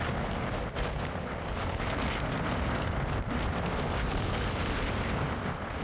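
Strong wind buffeting the microphone: a loud, steady rumble and hiss.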